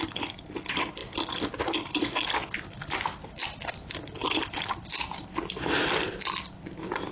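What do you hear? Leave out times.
Close-miked eating sounds: crunching bites into a pan-fried wrap of spicy noodles and egg, with wet chewing and many sharp crackles.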